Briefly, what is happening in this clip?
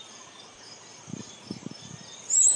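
Tree squirrel calling.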